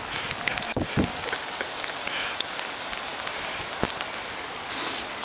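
Steady, even hiss of water, with a few sharp clicks and knocks about a second in and again about four seconds in.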